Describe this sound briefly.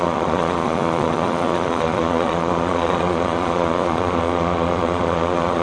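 Steady drone of a Flight Design CTSW's Rotax 912 four-cylinder engine and propeller in flight, heard from inside the cockpit.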